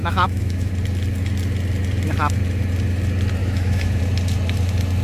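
An engine running steadily, a low even drone that holds through the whole stretch.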